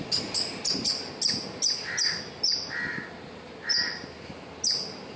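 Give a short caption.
Outdoor ambience.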